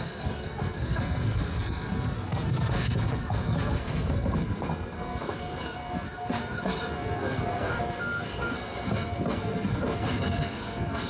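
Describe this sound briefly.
Passenger train carriage running on the track, heard through an open door: a steady rumble with scattered knocks of the wheels over rail joints and points, and thin high wheel squeals now and then.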